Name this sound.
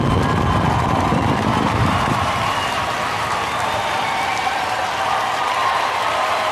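fireworks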